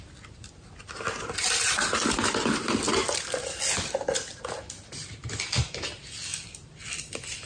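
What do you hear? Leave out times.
Plastic toy containers being handled and opened: scattered clicks, taps and short rustles as sequins and glitter are shaken out of them onto slime.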